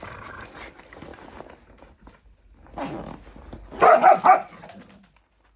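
A dog barks three times in quick succession, about three and a half seconds in; these short, sharp barks are the loudest sound.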